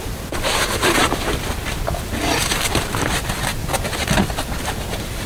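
Plastic tarp rustling and crinkling as it is handled over a shelter frame, with scattered clicks and a sharper knock about two-thirds of the way through. The rustling starts about half a second in.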